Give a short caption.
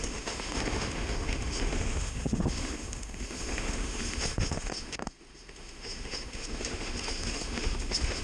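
Mountain bike riding fast down a dirt trail: steady tyre and wind noise with rattles from the bike and several sharp knocks over bumps.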